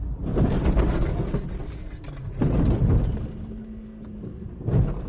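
A car crashing off a snowy road and rolling over, heard from inside the car: three heavy crashing impacts about two seconds apart as the body hits the ground, with crunching and rattling between them.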